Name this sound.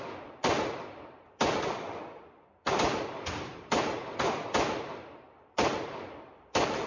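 pistol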